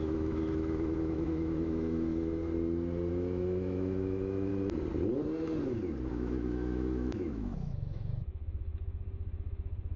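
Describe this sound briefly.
Kawasaki Z900's inline-four engine running under way, its pitch rising and falling with the throttle.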